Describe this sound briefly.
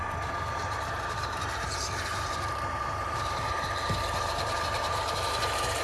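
Brushless electric motors and drivetrain of a radio-controlled six-wheel-drive tracked semi-truck whining steadily as it crawls through mud.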